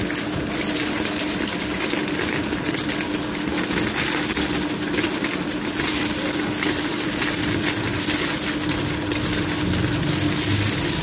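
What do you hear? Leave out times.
Crushed groundnut kernels and broken shells poured slowly from a plastic basin, falling in a stream onto the sheet-covered floor as a dense run of small clicks and ticks that swells now and then: winnowing, with the air of an electric table fan blowing the light shells aside. A steady low hum from the fan's motor runs underneath.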